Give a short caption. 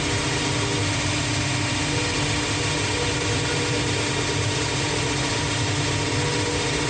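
Shoe repair finishing machine running steadily, its spindle cutter whirring as the edge of a new leather sole is held against it. The hum is constant.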